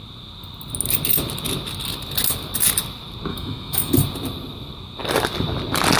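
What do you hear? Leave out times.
Fifty-pence coins clicking and clinking against one another in sharp, irregular clicks as a small stack is handled and sorted by hand.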